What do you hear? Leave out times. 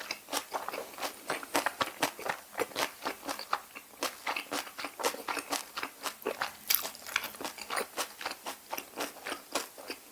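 Close-miked chewing of boiled pork (bossam) and kimjang kimchi: a steady run of crunches and chews.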